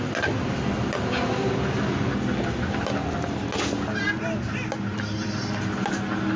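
Metal tongs clicking against a steel plate and pot as sauced chicken drumsticks are served, a sharp click about every second, with chickens calling briefly in the background.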